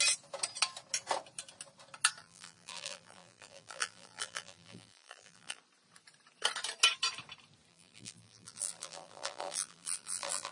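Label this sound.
hand tools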